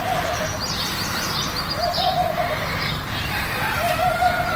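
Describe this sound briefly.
Birds calling.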